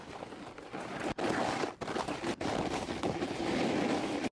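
Snowboard sliding and scraping over hard snow, a rough crackling noise in short pieces with sudden breaks between them, cutting off sharply near the end.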